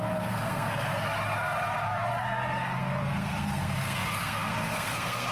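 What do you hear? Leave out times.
Several enduro stock cars racing on an asphalt oval, engines running hard in a steady drone, with tyres squealing and skidding as the cars slide through the turn.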